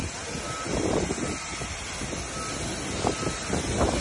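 Outdoor machinery noise: an engine running with wind buffeting the microphone, and a faint high beep repeating roughly once a second.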